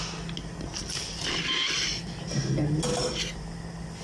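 Kitchenware being handled around a gas stove: a few short knocks and scrapes, the loudest a little after two and a half seconds in, over a faint steady hum.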